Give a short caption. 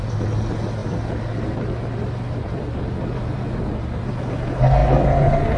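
Vehicle engine running under way, with road and wind noise; its low drone steps up and down in pitch a few times.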